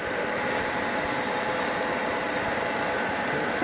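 Steady background noise, an even hiss with a few faint humming tones, holding level without change.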